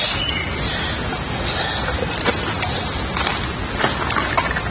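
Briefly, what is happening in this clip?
Tissue paper rubbed around the inside of a small metal camp cooker cup: dry rustling and scuffing, with a few light clicks as the cup is handled.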